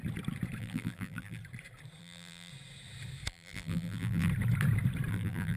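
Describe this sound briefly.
Scuba diver breathing through a regulator underwater.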